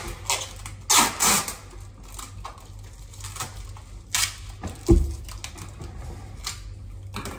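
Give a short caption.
Goods and packaging being handled.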